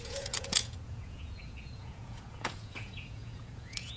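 Folded alloy tent pole sections clicking and clinking together as they are handled: a few sharp clicks in the first second, a single one around the middle, and more near the end.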